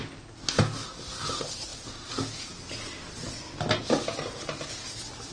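An aluminium cake pan and a plate handled through a cloth while being turned over: a few sharp knocks and clunks, the loudest at the start and another pair about three and a half seconds in, with cloth rustling between.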